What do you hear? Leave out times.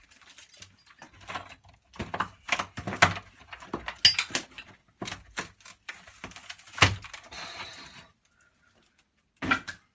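Old wall boarding being prised and pulled off by hand: irregular cracks, knocks and scraping.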